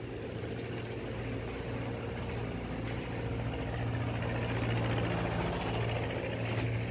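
Steady low hum of the engine of a trackless toy road train, a motor vehicle towing open passenger carriages, running at low speed as the train passes by, a little louder around the middle.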